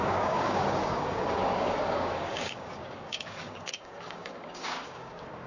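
A steady rushing noise fades away over the first three seconds. Then come footsteps on a gritty, littered floor: about five sharp clicks and scuffs.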